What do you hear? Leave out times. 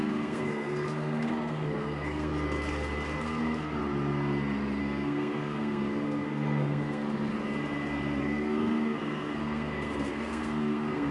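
Sanitaire SC899 direct-air commercial upright vacuum running while pushed back and forth over carpet.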